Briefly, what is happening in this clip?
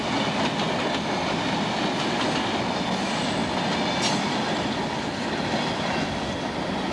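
Freight train of open-top hopper cars rolling past close by: a steady, loud noise of steel wheels on rail.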